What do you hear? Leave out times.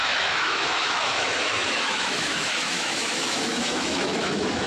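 Spanish Navy EAV-8B Harrier II's Rolls-Royce Pegasus turbofan at high power as the jet lifts off and climbs away.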